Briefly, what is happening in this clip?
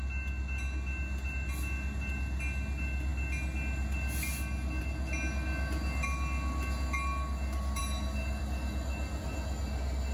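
CN freight train passing close by, led by an EMD SD75I and a GE C44-9CWL diesel locomotive.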